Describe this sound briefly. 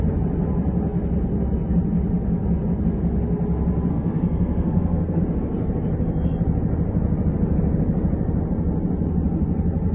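Steady hum inside a Trolza-5275.06 Optima trolleybus cabin.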